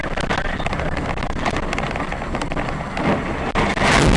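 Loud, rough vehicle and wind noise picked up by a dash camera's microphone, with many crackles. It grows denser and harsher near the end.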